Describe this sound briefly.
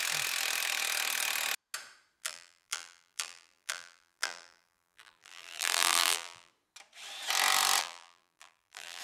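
Cordless impact wrench hammering bolts tight on a car's front coilover, at the steering knuckle and the strut-top mount. It runs in several bursts.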